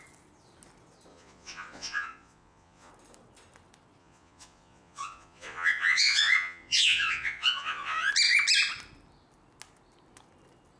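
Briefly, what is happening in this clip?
Cockatiels chattering and warbling.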